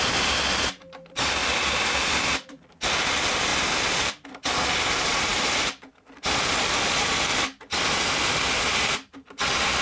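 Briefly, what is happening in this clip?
Ridgid R862311 brushless cordless impact driver in its top mode 3 hammering nuts tight in ten separate runs.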